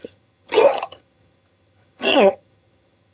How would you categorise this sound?
Sound effects > Human sounds and actions